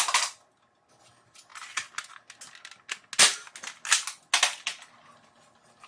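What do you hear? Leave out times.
Spring-powered Nerf Longshot blaster with a Jet Blaster Omni kit and 10 kg spring being primed and fired with short darts: a series of sharp clacks, about four loud ones, between smaller clicks and rattles of the bolt and magazine feeding.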